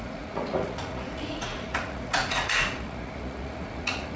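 Steel lockout hasp being fitted into a plastic gate valve lockout device: a few light clicks and clinks as the metal jaw is worked into place, over a low steady hum.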